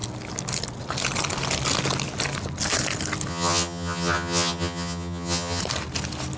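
A mailer package being opened by hand, its wrapping crinkling and rustling in irregular bursts.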